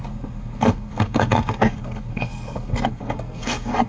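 Fiskars guillotine paper trimmer blade forced down through a thick bundle of paper: a series of short scrapes, the loudest about two seconds in, then several weaker ones. The stack is thick enough that the blade cuts only part of it.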